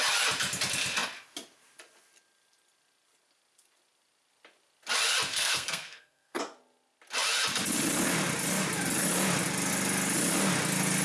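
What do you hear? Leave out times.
150cc go-kart engine being started: several short bursts with quiet gaps as it fires and dies.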